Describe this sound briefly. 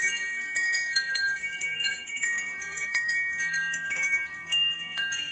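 Wind chimes ringing.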